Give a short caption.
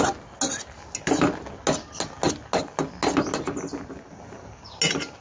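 Metal fork clinking against a stainless steel pan while stirring spaghetti.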